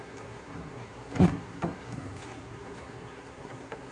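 Car door of a 2013 VW Beetle convertible being opened: its latch releases with a sharp clunk about one and a half seconds in, followed by a second, lighter knock.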